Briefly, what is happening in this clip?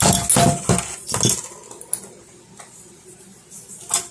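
Small metal and plastic hardware being handled.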